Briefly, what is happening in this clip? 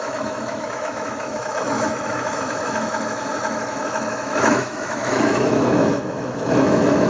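Simulated IS-3 battle tank V12 diesel engine sound from an ESP32 engine sound controller, played through two small speakers.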